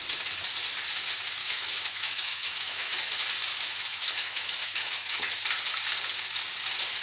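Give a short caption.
Steady hiss of rain falling, with a few faint ticks of chewing as a slice of pizza is eaten.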